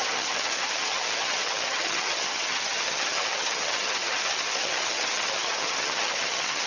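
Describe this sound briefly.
A man-made waterfall's single column of water falling into a shallow pool: a steady splashing hiss that holds even throughout.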